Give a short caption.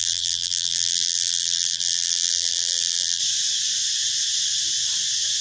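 Steady, unbroken insect chorus, a high even drone with no pauses.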